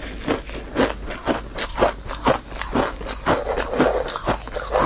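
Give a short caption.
Chunks of packed, squeaky frozen shaved ice being bitten and chewed.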